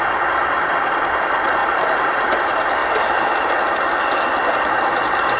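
A Märklin gauge 1 model train running along garden track: a steady whirring rumble with quick, irregular clicking of the wheels over the rail joints, the clicks thickest in the middle.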